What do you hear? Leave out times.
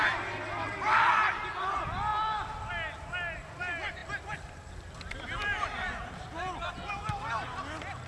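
Several voices shouting and calling across a rugby pitch during open play.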